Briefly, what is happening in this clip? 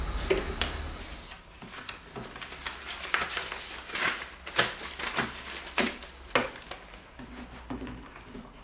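Sheets of paper rustling as they are gathered, shuffled and leafed through on a desk, with scattered light knocks of things being set down.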